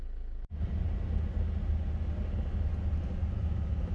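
Isuzu Elf campervan's diesel engine running under way, with road noise, heard from inside the cab. A brief break a little under a second in; after it the low engine rumble is louder.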